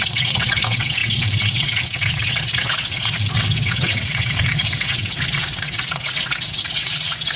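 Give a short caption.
Peeled hard-boiled eggs frying in hot oil in a pan.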